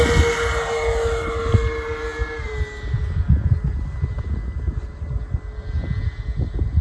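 Twin motors and propellers of a Nexa OV-10 Bronco RC model plane taking off: a steady high whine that drops a little in pitch about two seconds in and fades as the plane climbs away. Wind rumble on the microphone runs underneath.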